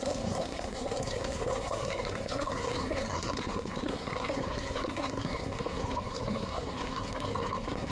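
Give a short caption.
Water pouring and trickling steadily: the circulating flow of a hydroponic lettuce system running back into its reservoir.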